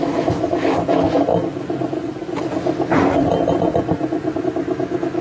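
A faint, steady low buzzing hum that flutters rapidly: an unwanted noise in the microphone feed. A couple of soft knocks come from the microphone being handled, about one and a half seconds in and again about three seconds in.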